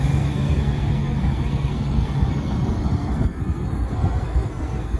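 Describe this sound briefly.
Wind rumbling on the microphone over road traffic.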